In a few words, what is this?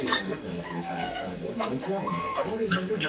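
pet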